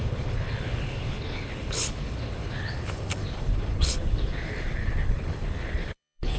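A few short, harsh crow caws now and then over a steady low outdoor rumble, with a few sharp high clicks or chirps in the middle. The sound cuts out briefly near the end.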